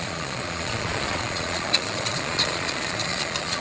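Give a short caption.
Gas burner under a steel wok burning with a steady rush, with a few light metallic clinks of the spatula on the wok. A motorbike engine runs in the background.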